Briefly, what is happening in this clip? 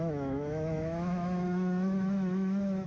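Motocross bike engine revving hard under race throttle, heard close from the rider's own bike.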